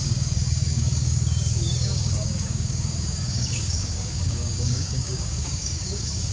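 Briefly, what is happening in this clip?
Steady high-pitched drone of an insect chorus, wavering slightly, over a low steady rumble.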